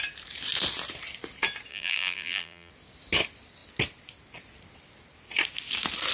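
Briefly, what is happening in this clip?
Intermittent rustling and crunching handling noises in irregular bursts, with a few sharp clicks.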